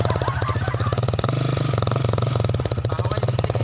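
Small motorcycle engine idling, a rapid, even putter from its exhaust.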